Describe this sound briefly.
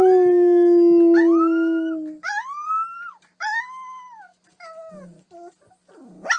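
Young puppy howling.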